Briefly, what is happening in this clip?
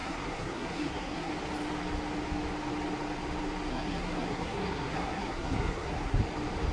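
Steady background hum and hiss, like a running fan, with one steady tone underneath.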